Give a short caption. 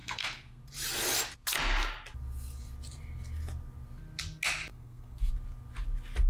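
Hands handling a chef knife, its leather sheath and its cardboard presentation box.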